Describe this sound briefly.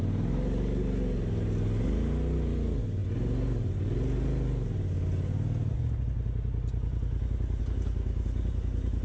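Polaris RZR Turbo S's turbocharged twin-cylinder engine heard from the cab.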